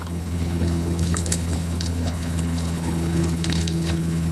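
Fingers peeling the shell off a boiled shrimp: a scatter of faint crackles and small clicks, over a steady low hum.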